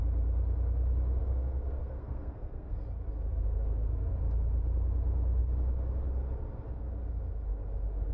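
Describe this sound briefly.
Semi truck's engine running with road noise, heard from inside the cab.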